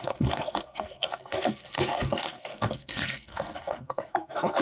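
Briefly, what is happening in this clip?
Plastic shrink wrap being torn and crinkled off a cardboard trading-card blaster box.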